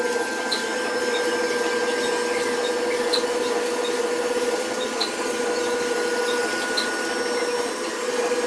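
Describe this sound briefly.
Steady hum of a small electric motor running continuously at an even level, with a few faint scattered ticks.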